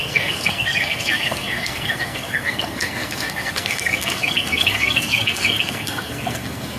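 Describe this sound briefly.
Small birds chirping in quick repeated trills, over a steady low hum, with a couple of sharp clicks early on.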